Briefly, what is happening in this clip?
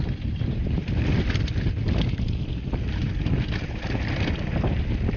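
Wind buffeting the camera microphone on a mountain bike descending dirt singletrack at speed, mixed with tyres rolling over dirt and many short rattles and knocks from the bike over bumps.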